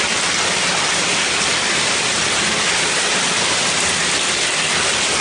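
Steady rush of running and splashing water from the pumps and pond filters circulating the koi vats.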